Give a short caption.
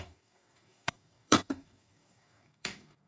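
Kitchen handling noises: a string of short, sharp knocks and clatters from a wooden chopping board, an aluminium saucepan and a large metal tray, with a few brief rustling scrapes.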